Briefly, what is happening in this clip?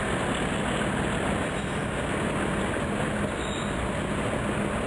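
A train hauled by English Electric Class 37 diesel locomotives runs past at the platform.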